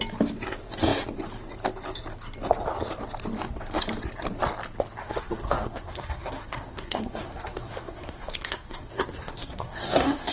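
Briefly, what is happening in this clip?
Close-miked eating of pasta: chewing and biting.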